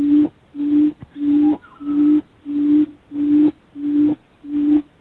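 A low, even hooting call repeated steadily, about one and a half hoots a second, each hoot held for under half a second, with faint bird chirps between them.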